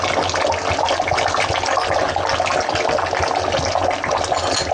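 Beef trotters in gravy bubbling in an aluminium pot on the hob: a steady patter of small pops and crackles.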